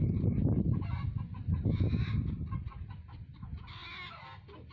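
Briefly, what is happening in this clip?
Chickens clucking in a series of short calls.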